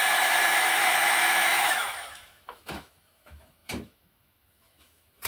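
Miniature electric pottery wheel's motor running with a steady whine, then switched off about one and a half seconds in and winding down quickly. About half a dozen short knocks and taps follow as hands handle the wheel.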